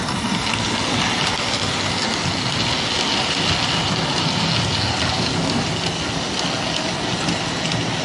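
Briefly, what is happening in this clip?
OO-gauge model goods train, a Bachmann EFE Rail J94 0-6-0 saddle tank hauling a rake of private-owner wagons and a brake van, running on the layout: a steady rattle of small wheels on the track with faint clicks.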